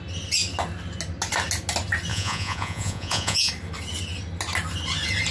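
A steel spoon scraping and clinking against a stainless-steel mixer-grinder jar and the plate, scooping ground masala paste onto raw chicken: a run of short, irregular scrapes and clinks over a low steady hum.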